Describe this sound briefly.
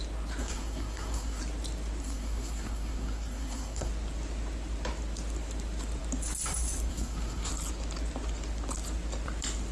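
Close-up chewing of roast turkey leg meat, with many small scattered clicks. Late on there is a brief, louder clatter.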